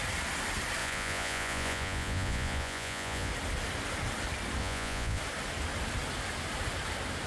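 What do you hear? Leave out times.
Strong gusty wind, around 30 mph, buffeting the microphone with an uneven low rumble over a steady rush.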